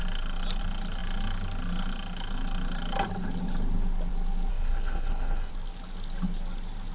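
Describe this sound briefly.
Water lapping on a small aluminium fishing boat's hull over a steady low hum.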